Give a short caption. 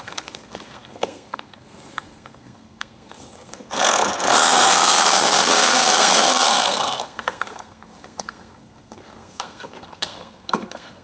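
Cordless power tool spinning an 11 mm wobble socket to back out the bolts holding a motorcycle fairing's speaker pod.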